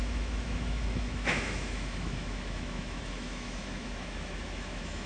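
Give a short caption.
A large diesel vehicle running with a steady low rumble that slowly gets quieter, with two short hisses.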